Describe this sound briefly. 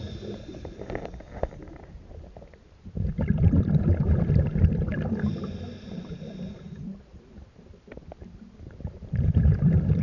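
A scuba diver breathing through a regulator: a short hissing inhale.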